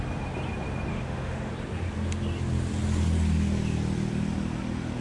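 Road traffic with a motor vehicle's engine passing close, its low hum swelling to its loudest a little past the middle and then easing off.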